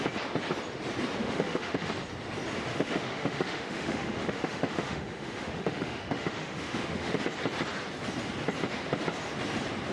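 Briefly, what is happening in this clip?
Freight wagons rolling past at speed: steel wheels clattering over the rail joints in a rapid, steady clickety-clack.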